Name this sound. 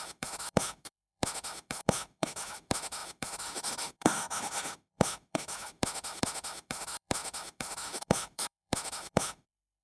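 drawing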